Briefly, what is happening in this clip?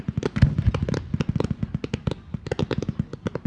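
Aerial fireworks display: a dense, rapid run of bangs and pops from bursting shells.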